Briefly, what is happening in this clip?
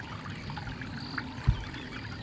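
Steady trickling water.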